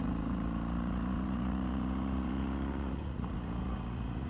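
Harley-Davidson Sportster Forty-Eight's 1200 cc V-twin running through aftermarket Magnaflow exhaust pipes under way, its note climbing slowly in pitch. About three seconds in the steady engine note breaks off, leaving a noisy rumble.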